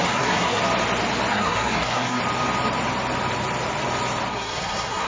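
A heavy vehicle's engine running steadily, its hum fading about three-quarters of the way through, with a brief voice near the end.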